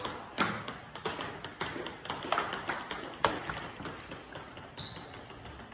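Celluloid-type table tennis ball clicks: the ball bouncing on the table and being struck with a paddle during serves, a run of light, sharp, irregular clicks.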